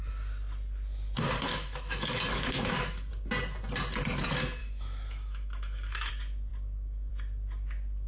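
Oyster shells and a metal knife clattering and scraping in a stainless steel saucepan as cooked oysters are picked out. There are two spells of dense clinking, about a second in and about three seconds in, then a few lighter clicks.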